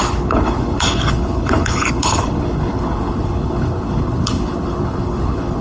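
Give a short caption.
Metal spoon clinking against glass while scooping syrupy diced fruit from a glass jar.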